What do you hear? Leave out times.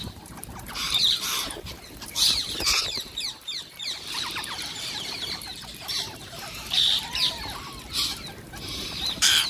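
A large flock of rose-ringed parakeets calling, a dense chatter of shrill screeches and squawks, with wingbeats as birds fly in and out.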